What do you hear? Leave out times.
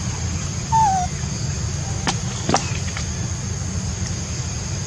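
Baby macaque calling: a few short, falling cries spread through.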